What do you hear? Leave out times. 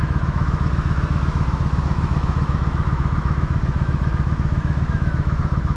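Kawasaki Vulcan 900 Custom's V-twin idling at a standstill, a steady low rumble. Over it an emergency vehicle's siren sounds.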